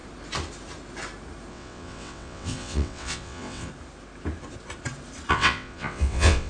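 Dell Latitude E6540 bottom cover panel being handled against the laptop chassis: scattered light clicks, taps and knocks, with one duller thump late on.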